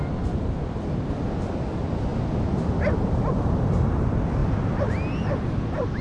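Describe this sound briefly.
Steady rush of surf and wind.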